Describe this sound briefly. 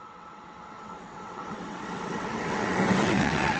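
EC 116 Silesia passenger express running through a station at speed.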